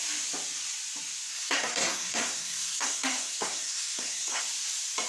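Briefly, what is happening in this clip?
Ponnaganti greens (dwarf copperleaf) sizzling in oil in a frying pan while a spatula stirs them, with a steady frying hiss under irregular scrapes and taps of the spatula against the pan.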